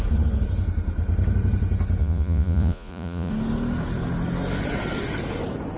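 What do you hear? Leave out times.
TGB Blade 1000 ATV engine running under way, heard from the rider's seat.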